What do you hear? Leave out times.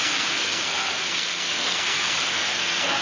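HO-scale model train coaches rolling along the track: a steady rushing noise of small metal wheels on rails, with faint voices behind.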